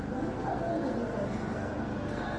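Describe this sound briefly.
Portable engine generator running with a steady hum, over faint crowd chatter.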